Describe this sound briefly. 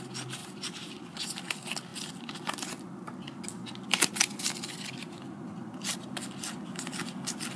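Topps Match Attax trading cards handled and shuffled through by hand.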